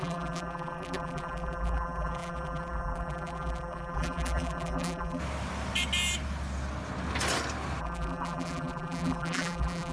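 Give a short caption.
Cat E110B hydraulic excavator's diesel engine running steadily while it digs soil. Sharp metallic clanks from the bucket and boom are scattered through.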